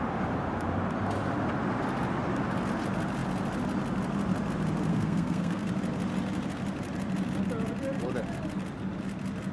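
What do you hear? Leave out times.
Steady street traffic noise with a low, even engine hum, and scattered indistinct voices.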